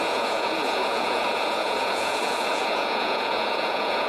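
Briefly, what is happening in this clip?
Steady shortwave hiss and static from a Sony ICF-2001D receiver tuned to 7265 kHz in upper-sideband mode, the weak broadcast lost in the noise.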